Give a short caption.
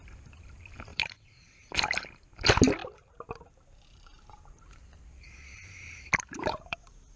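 Water sloshing and gurgling around a diver's camera as it comes up at the surface beside a concrete seawall.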